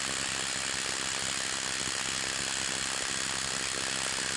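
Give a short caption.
Ridgid mid-torque cordless impact wrench hammering at full power in reverse against a loaded torque-test fixture: a rapid, steady rattle of impacts, about 3,800 a minute.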